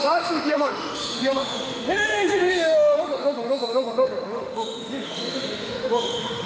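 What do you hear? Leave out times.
Players' and spectators' voices calling out across a basketball gym during a dead ball, with sneaker squeaks on the court floor and a few ball bounces.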